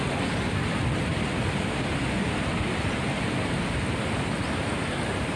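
Steady rushing outdoor noise, an even hiss with no distinct events.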